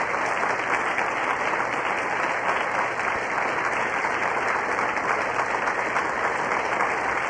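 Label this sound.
applause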